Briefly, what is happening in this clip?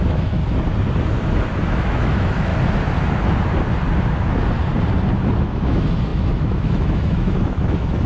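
A car driving at speed on an expressway: steady road and wind noise over a deep rumble.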